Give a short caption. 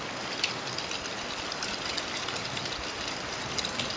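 Steady rushing of flowing water, an even hiss with a few faint scattered clicks.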